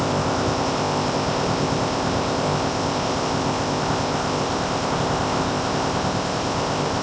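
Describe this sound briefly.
Steady wind buffeting and road noise on the microphone of a camera mounted on a moving motorcycle at road speed.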